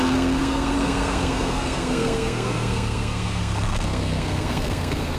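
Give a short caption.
Yamaha MT-07's 689 cc parallel-twin engine on the move, with heavy wind rush on the microphone.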